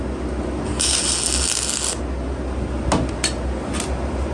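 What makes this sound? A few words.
welding arc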